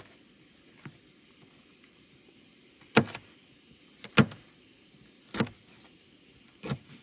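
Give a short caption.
Chef's knife cutting a sweet pepper on a plastic cutting board.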